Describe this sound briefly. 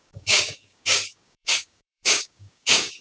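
Kapalbhati breathing.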